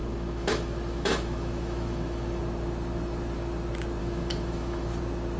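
Two sharp clicks about half a second apart, then a few faint ticks near the end, as a glass perfume bottle and its cap are handled, over a faint steady hum.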